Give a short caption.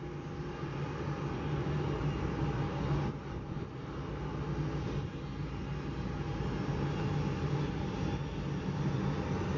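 Boeing 777-300ER's twin GE90 turbofans at takeoff thrust through the takeoff roll and liftoff.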